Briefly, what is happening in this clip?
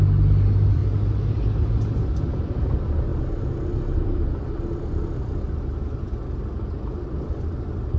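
Car driving on a road.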